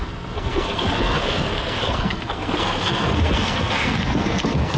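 Wind buffeting the microphone and water sloshing against the side of a fibreglass fishing boat, with scattered knocks and handling bumps.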